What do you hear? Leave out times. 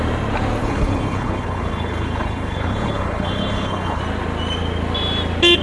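Benelli TRK 502 X's 500 cc twin-cylinder engine running steadily under way, with wind and road noise.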